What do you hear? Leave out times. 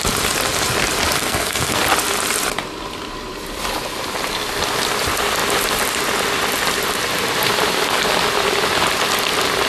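Battered fish strips deep-frying in hot peanut oil.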